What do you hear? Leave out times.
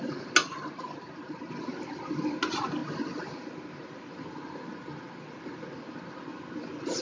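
Thick, creamy chicken curry simmering in a pot, a steady bubbling hiss broken by scattered pops and clicks.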